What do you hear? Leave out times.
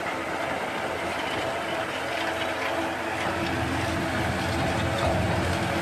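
Tractor engine running steadily under load as a front-mounted road-verge cutter churns its rows of spiked discs through turf and soil.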